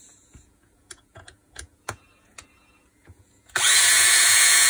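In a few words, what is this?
cordless drill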